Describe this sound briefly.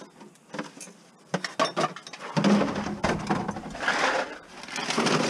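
Scrap being pulled by hand from a van's cargo area and set down: an irregular run of knocks and clatters of metal and hollow plastic, with stretches of rustling.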